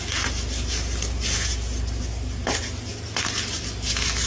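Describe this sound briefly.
Reformed baking soda chunks crushed and crumbled between the fingers, giving irregular crisp crunches and crackles over a steady low hum.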